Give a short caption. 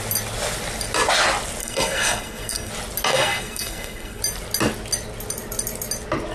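Flat metal spatula stirring chili paneer in a non-stick kadai: irregular scrapes and taps against the pan.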